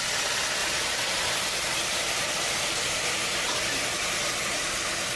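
Chicken broth poured into a hot sauté pan of onions, celery and flour, sizzling: a loud, steady hiss that starts suddenly just after the beginning as the liquid hits the pan and eases a little near the end.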